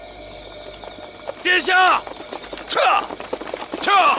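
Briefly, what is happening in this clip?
Horses approaching.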